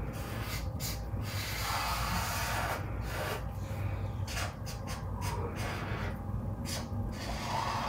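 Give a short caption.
Marker tip rubbing on paper in repeated short strokes, faint, with brief pauses between strokes.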